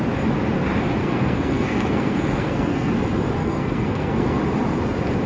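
Boeing 777F freighter's GE90 jet engines running at low taxi power: a steady, even rumble with a faint thin high whine.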